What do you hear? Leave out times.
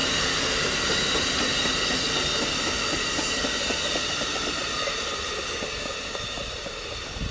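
Amtrak passenger cars rolling past at speed.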